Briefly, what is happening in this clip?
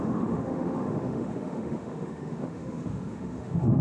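Thunder rumbling from a close lightning strike: a loud low rolling rumble that slowly dies away.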